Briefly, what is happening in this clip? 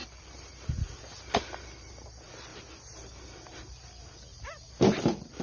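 Steady high insect chirring in the background, broken by scattered sharp knocks and thuds.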